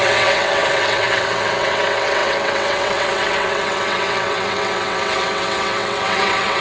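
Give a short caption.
Small unmanned helicopter's engine and rotor running steadily with a droning, many-toned whine.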